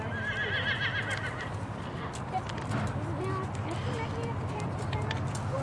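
A horse whinnying once, a wavering call lasting about a second and a half near the start.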